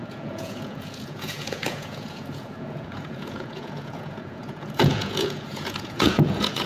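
Plastic cling film being pulled from its boxed roll and stretched over a glass bowl, rustling faintly. A few sharp crackles and knocks follow about four and a half and six seconds in, as the film is torn off against the box's cutting edge and the box is handled.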